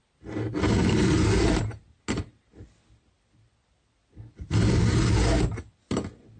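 Round chainsaw file held in a guide plate rasping across a chain cutter in two long push strokes, each about a second and a half, each followed by a short, quieter scrape.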